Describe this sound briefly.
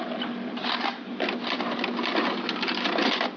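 Computer keyboard and mouse clicks, scattered and uneven, over a steady hiss.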